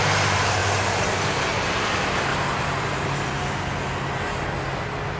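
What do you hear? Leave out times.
Approaching freight train led by GE diesel locomotives: a steady engine drone and rumble growing louder.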